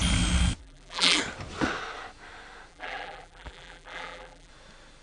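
A loud, dense sound with a heavy low end stops abruptly under a second in. A person gives one sharp gasp, then breathes hard in short, ragged breaths.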